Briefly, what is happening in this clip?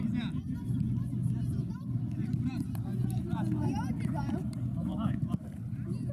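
Outdoor five-a-side football game: players shout and call to one another over a steady low rumble, with scattered sharp thuds of the ball being kicked.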